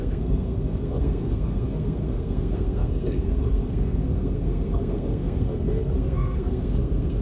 Stansted Mountfitchet, UK - Plane descending and landing at Stansted Airport
Recorded inside a plane descending on London Stansted Airport.